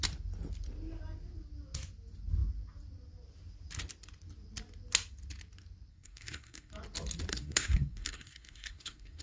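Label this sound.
fidget toy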